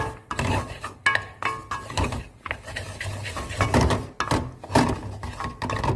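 A spatula scraping and knocking against a pan as noodles are stir-fried and tossed. The strokes come irregularly, about two a second.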